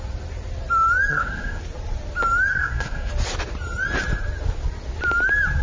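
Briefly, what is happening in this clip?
A bird calling repeatedly.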